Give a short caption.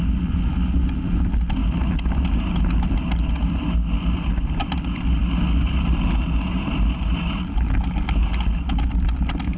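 Ride noise from a vehicle-mounted camera on a trail over dirt and fallen leaves: a loud, steady low rumble with wind on the microphone and scattered knocks from bumps in the ground.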